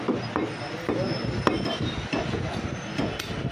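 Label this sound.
meat cleaver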